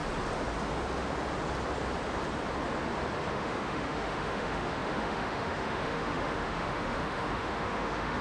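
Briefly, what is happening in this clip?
Steady rush of river water flowing over rocks, an even noise without pitch.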